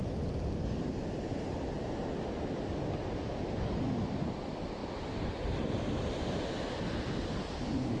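Ocean surf breaking and washing up the beach as a steady rush, with wind rumbling on the microphone.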